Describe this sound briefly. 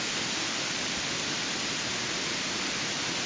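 Steady rush of a flowing trout stream over stones.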